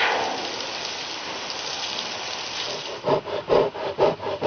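Stream of water from a hose spraying onto a Himalayan black bear's thick coat, a steady hiss. About three seconds in it gives way to a rhythmic rasping at about three strokes a second.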